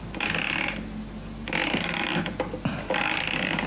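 Clockwork mechanism of an antique juggler automaton being wound, in three ratcheting turns about a second apart.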